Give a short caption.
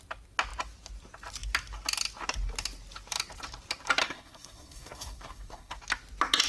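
Scattered clicks, taps and light rattles of gloved hands working on a plastic upper intake manifold and its brackets and vacuum line under a car hood, with a few dull thumps.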